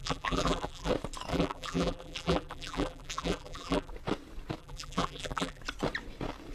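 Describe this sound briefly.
Hard ice being bitten and chewed close to the microphone: a quick, uneven string of sharp crunches.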